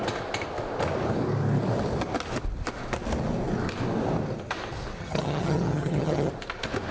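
Skateboard rolling on a wooden mini ramp: a steady wheel rumble that swells twice as the board runs through the transitions, with scattered sharp clacks from the board.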